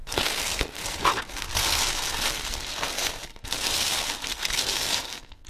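Thin plastic bag crinkling and rustling as hands pull and pat it open, with a brief break partway through and one more short rustle near the end.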